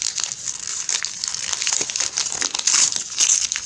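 Wrapping paper and tissue paper crinkling and tearing as a small gift is unwrapped by hand: a dense run of quick paper crackles, busiest about three seconds in.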